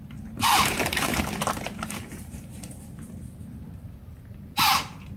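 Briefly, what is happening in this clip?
White-tailed deer snorting.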